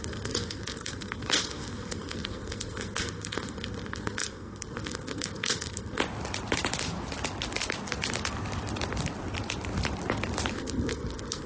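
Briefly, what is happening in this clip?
Wood fire crackling, with irregular sharp pops and snaps scattered throughout.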